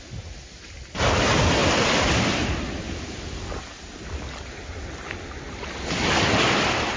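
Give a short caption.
Small sea waves washing in on a shallow sandy shore.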